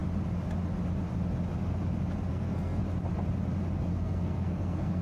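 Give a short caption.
Car driving at a steady speed, heard from inside the cabin: an even, unbroken low drone of engine and road noise.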